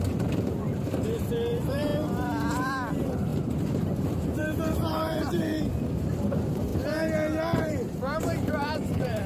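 Steady loud rumble and wind buffeting on the microphone of a phone carried on a spinning Tilt-A-Whirl ride, with riders whooping and laughing over it in three bursts.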